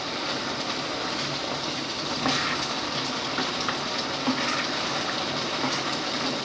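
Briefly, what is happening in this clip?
Chicken halang-halang sauce simmering hard in a pan: a steady sizzling hiss with scattered crackles and a few sharper pops, as the sauce reduces.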